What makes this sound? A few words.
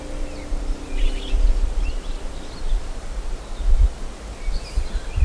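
birds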